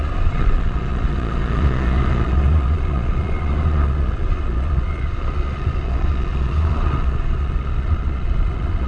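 Bajaj Dominar 400's single-cylinder engine running steadily while riding, under a heavy, steady rumble of wind on the microphone.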